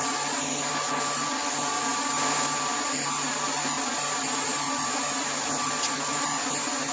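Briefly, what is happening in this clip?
Small electric vacuum pump running steadily, a constant hum with a high whine, pulling vacuum on the bagged laminate to draw epoxy resin through it during vacuum infusion.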